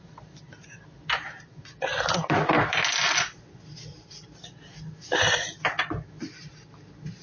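Dishes and utensils clinking and clattering as they are handled, in a few separate bursts, the longest about one and a half to three seconds in.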